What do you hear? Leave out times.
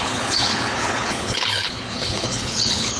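Street ambience: a steady traffic hum with faint bird chirps.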